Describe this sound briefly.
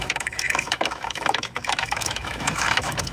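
Irregular plastic clicks and rattles from hands handling wiring-harness connectors and wires and plugging them together.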